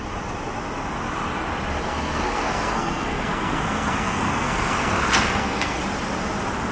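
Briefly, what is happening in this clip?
City street traffic.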